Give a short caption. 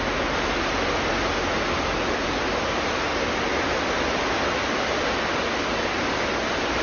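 Heavy rain pouring down in a steady, loud, even hiss.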